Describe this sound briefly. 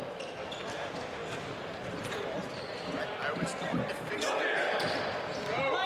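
Echoing gymnasium ambience: distant chatter of players carrying around the hall, with a few sharp thuds of dodgeballs bouncing on the hardwood floor.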